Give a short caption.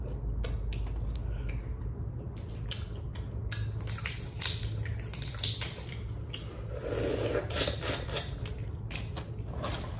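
Boiled crawfish being cracked and peeled by hand and eaten.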